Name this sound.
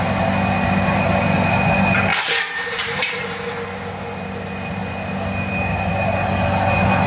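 punch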